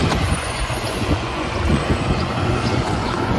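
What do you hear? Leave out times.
Diesel engine of a Crane Carrier (CCC) garbage truck with a Pak-Mor rear-loader body, running steadily as the truck pulls away down the street.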